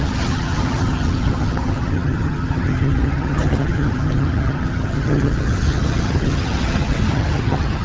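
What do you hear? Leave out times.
Road traffic: a steady engine rumble from passing vehicles.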